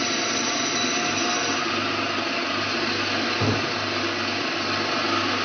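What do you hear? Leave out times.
Electric band saw running with a steady motor hum while its blade cuts through whole fish into steaks.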